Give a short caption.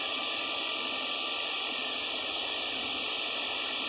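Tractor-driven wheat thresher running at speed: a loud, steady whooshing machine noise as straw is fed in, with the tractor engine running under load.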